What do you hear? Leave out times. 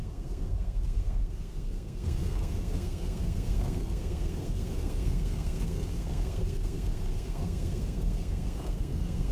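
Camper van cab noise at highway speed in a gale.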